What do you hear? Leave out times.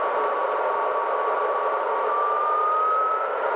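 Boeing 777-200 cabin noise on descent: a steady rush of airflow and engine sound.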